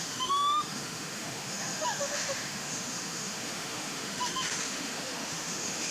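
A long-tailed macaque's high coo: one rising call about half a second in, then a few faint short chirps, over a steady high hiss.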